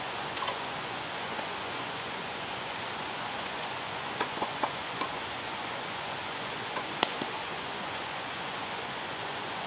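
A steady, even hiss of background noise with a handful of light taps of a chef's knife on a plastic cutting board scattered through it.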